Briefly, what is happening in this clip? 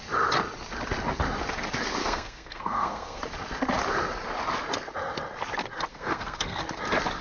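Mountain bike rolling over a rough trail.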